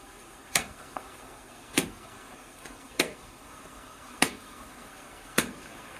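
Slow footsteps on dry, stony ground: five sharp crunching steps, evenly spaced a little over a second apart.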